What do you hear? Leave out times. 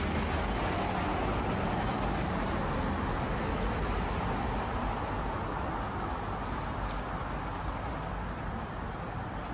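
Road traffic passing.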